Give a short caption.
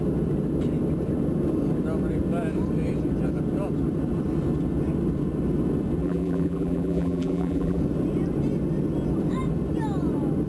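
Steady, loud jet airliner cabin noise while taxiing: a constant low rumble and hum of the jet engines, heard from inside the cabin at a window seat over the wing.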